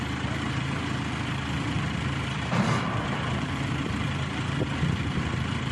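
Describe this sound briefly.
Maxxi Bimo 102 combine harvester's engine idling steadily, with a few metal clanks as steel loading ramps are set against the truck bed.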